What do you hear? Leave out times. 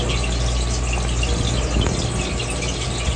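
Domestic tabby cat grooming itself, its tongue licking its paw and fur in faint, irregular wet clicks.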